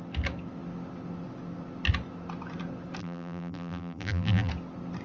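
Laptop keyboard keys clicking in irregular, scattered taps as the computer is operated, over a faint steady hum.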